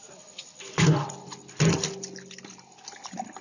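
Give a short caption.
Snakehead fish striking the inside of a metal drum: four hollow bangs, each ringing on briefly like a struck barrel.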